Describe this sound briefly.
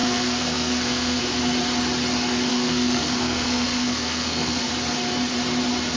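Several circular knitting machines running together in a knitting hall: a steady whirring hiss over a constant hum that never changes.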